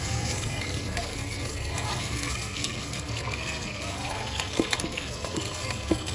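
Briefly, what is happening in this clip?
Thick, wet marinated chicken sliding and plopping out of a plastic bowl into a clay handi as a ladle scrapes it along.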